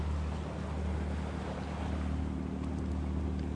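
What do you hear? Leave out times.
Small waves washing steadily against a rocky shore, with wind blowing on the microphone and a low steady hum underneath.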